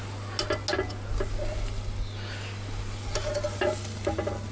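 T-bone steak sizzling on the grate of a charcoal kamado grill, with metal tongs clicking against the meat and grate a few times.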